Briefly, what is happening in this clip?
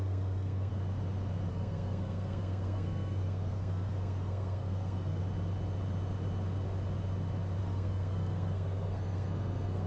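Cessna 208 Grand Caravan's turboprop engine and propeller heard from inside the cockpit in flight: a loud, steady, deep drone.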